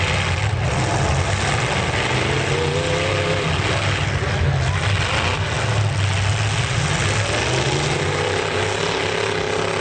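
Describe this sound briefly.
Full-size pickup truck engines revving up and falling back repeatedly, over the steady running of other engines.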